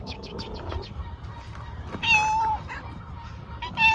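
Stray tabby cat meowing twice, loud half-second meows about two seconds apart, asking for food and attention.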